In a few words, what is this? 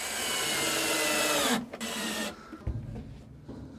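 power tool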